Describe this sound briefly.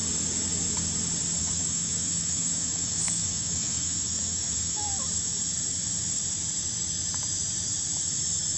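Steady high-pitched drone of an insect chorus over a low, steady background hum, with a few faint ticks.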